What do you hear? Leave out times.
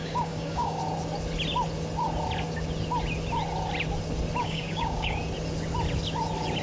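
Bush ambience.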